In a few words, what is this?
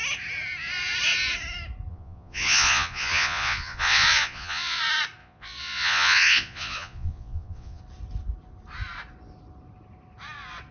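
magpie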